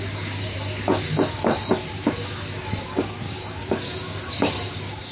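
Stone pestle pounding shallots and garlic in a stone mortar: a run of short knocks at an uneven pace, slowing in the middle and quickening again near the end.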